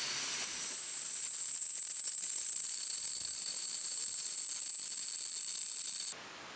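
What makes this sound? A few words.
train horn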